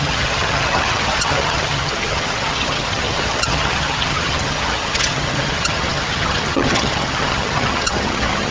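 Lake freighter moving through broken river ice: a steady rushing wash with scattered sharp cracks and clicks, irregularly one to two seconds apart, and a faint low hum in the second half.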